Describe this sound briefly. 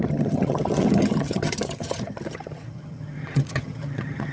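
Root vegetables (sweet potatoes, potatoes, carrots) tumbling out of a plastic tub into an empty plastic bucket.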